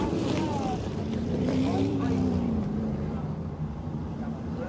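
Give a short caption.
A pack of race cars running laps on a dirt oval, their engines rising and falling in pitch as the field comes past.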